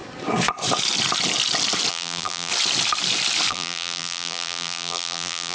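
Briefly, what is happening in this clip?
Pieces of puta fish frying in hot oil in an iron wok.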